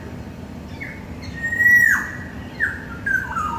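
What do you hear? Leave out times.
Black-naped orioles calling.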